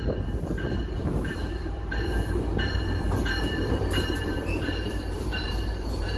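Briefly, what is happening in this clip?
Tri-Rail commuter train pulling into a station: bilevel coaches rolling past and braking with high-pitched wheel squeal.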